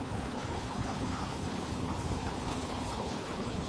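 Steady road traffic noise with a low rumble and a faint even hum, with no single vehicle standing out.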